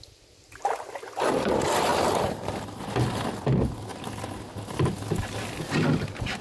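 Canoe landing on a gravel shore: the hull scrapes and grinds over the gravel starting about a second in, followed by several separate knocks and thumps against the hull.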